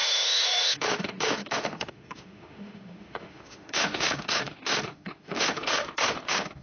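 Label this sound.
nail gun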